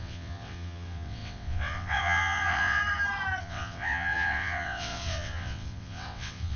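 A rooster crowing once, starting about one and a half seconds in: one long crow of about three and a half seconds that slides down in pitch at the end.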